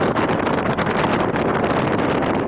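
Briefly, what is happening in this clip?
Loud wind noise on the microphone of a moving car, mixed with road noise.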